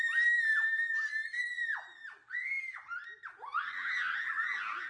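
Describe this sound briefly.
Children shrieking and squealing with excitement.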